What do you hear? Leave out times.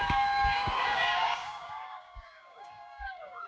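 A flock of birds calling over each other in many overlapping honking calls.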